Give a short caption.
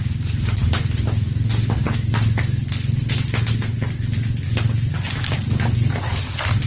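A pile of dry banana leaves burning in the open, crackling and popping irregularly, over a steady low hum.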